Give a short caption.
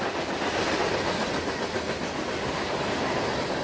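Freight train cars rolling past: a steady, loud rumble of steel wheels on the rails with clickety-clack.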